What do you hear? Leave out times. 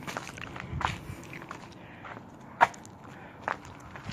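Footsteps on a rubble-strewn floor: irregular steps and scattered knocks and crunches of debris underfoot.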